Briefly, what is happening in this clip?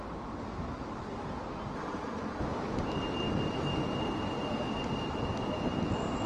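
Metrolink tram running on its rails over a steady rumble of city traffic.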